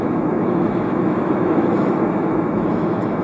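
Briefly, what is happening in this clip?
Steady road and tyre noise of a car being driven.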